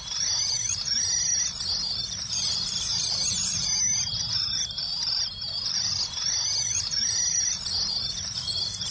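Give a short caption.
Common swift nestlings in a nest box peeping constantly: a thin, high chatter, much of it coming from the young in the neighbouring box. A low dull rumble runs underneath.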